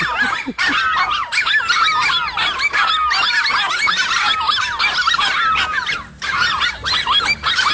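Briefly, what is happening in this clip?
Dogs barking and yelping rapidly and without pause, many calls overlapping.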